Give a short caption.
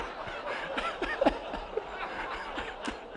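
Audience laughing at the punchline of a joke: many people chuckling and laughing at once, with scattered short voices rising and falling.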